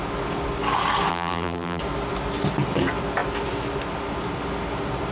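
A Glue Glider Pro tape runner drawn once across paper, a short rasp about half a second in, laying down adhesive. Soon after come two sharp knocks and a lighter tap as the plastic dispenser is set down and the paper handled on the tabletop, over a steady background hum.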